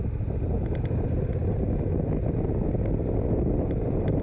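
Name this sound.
motorcycle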